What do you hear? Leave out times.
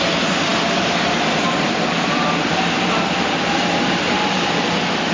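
JR West 500 series Shinkansen pulling out of the station and gathering speed: a steady rumble of wheels on rail, with a whine that slowly rises in pitch as the train accelerates.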